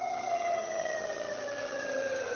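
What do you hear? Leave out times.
Fire siren wailing.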